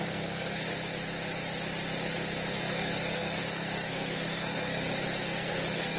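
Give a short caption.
Small engine running steadily as it drives an alternator converted into an arc welder, its note shifting slightly a few times.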